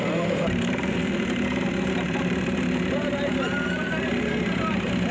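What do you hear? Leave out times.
Small trail motorcycle engines running steadily at low revs, several bikes together, with people's voices over them.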